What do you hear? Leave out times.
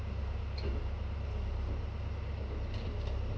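Forklift engine running steadily while it lifts a hay end roller off a flatbed and carries it away.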